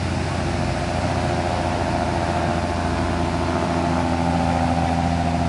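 Express passenger boat's engines running hard as it passes at speed: a steady low drone with a level engine whine that strengthens from about halfway through.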